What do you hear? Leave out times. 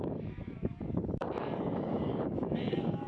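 A flock of sheep bleating, with several long calls one after another and sometimes overlapping.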